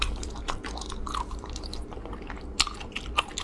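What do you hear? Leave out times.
Eating sea snails cooked in chili oil: biting and chewing mixed with frequent sharp clicks and crunches as the shells are pried apart by hand.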